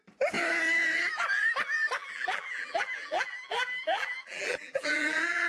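Loud human laughter in quick, high-pitched bursts, with a drawn-out held cry near the end.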